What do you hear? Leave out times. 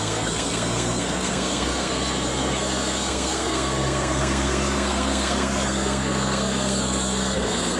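Romanian-made farm tractors' diesel engines running hard under load in a tractor pulling challenge.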